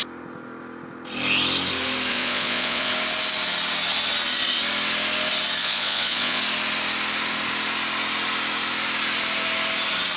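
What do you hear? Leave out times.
A trowel scraping faintly over a fresh concrete pad.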